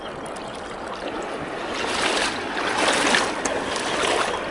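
Creek water splashing and sloshing as a hand reaches into it beside a small boat, over the low rush of the stream; the splashing picks up about two seconds in.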